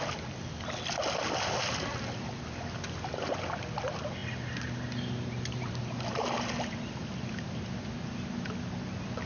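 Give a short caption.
A hooked striped bass splashing at the surface close to shore while being played on a spinning rod: several short splashes.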